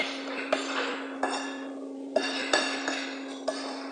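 A metal spoon clinking and scraping against a ceramic bowl during a meal, about six sharp clinks, over a steady low hum.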